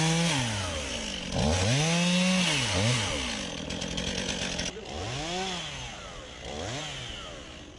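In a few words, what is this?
chainsaw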